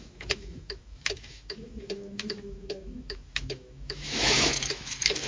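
Volkswagen Tiguan's hazard warning lights ticking faintly and steadily, about one tick-tock every three-quarters of a second. A brief rustle of handling comes about four seconds in.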